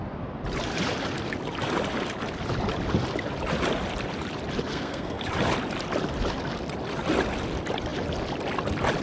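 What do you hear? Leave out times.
Kayak paddle strokes.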